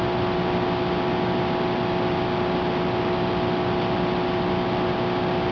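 Steady electrical hum with a few faint pitched tones over a background hiss, unchanging throughout.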